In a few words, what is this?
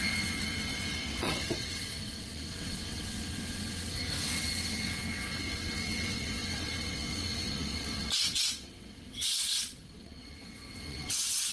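air spray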